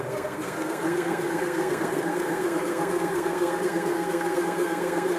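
Singer SH-660 household electric sewing machine stitching a test seam through fabric, its upper thread tension set back down to 4. The motor picks up speed over the first second, its whine rising in pitch, then runs at a steady speed.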